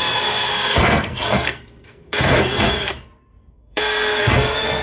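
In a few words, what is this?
power drill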